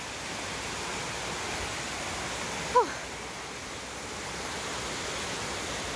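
Steady rushing of a river below the trail. About three seconds in there is one short voice sound that falls in pitch.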